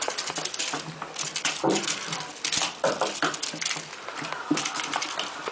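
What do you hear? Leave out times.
A kitten playing with a string toy on a tiled floor.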